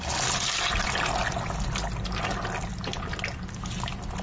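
Macaroni being stirred into simmering stew broth with a spatula in a cast iron pot: wet sloshing and bubbling, loudest in the first second, then a steady low simmer with small ticks.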